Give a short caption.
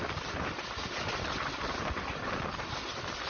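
Passenger train running at speed, heard from aboard: a steady rush of wheel and track noise with irregular clatter from the wheels on the rails.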